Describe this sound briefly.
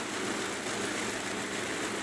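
A 16-spindle high-speed braiding machine running steadily, its spinning bobbin carriers and gearing making a loud, even mechanical noise as it braids cord.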